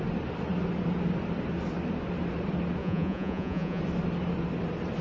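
Steady hum and rushing noise of running restaurant kitchen equipment, with a constant low droning tone.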